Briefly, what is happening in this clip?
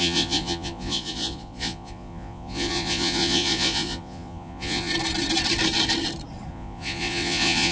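Large scraper cutting the face of a spinning maple disc on a wood lathe.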